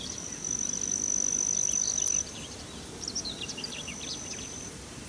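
Outdoor ambience: a steady high-pitched insect trill, louder for a second or two near the start, with scattered short bird chirps over a low background rumble.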